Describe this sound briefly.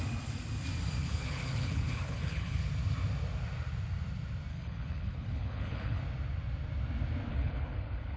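Airbus A319's twin jet engines at takeoff thrust during the takeoff roll: a steady, loud rumble.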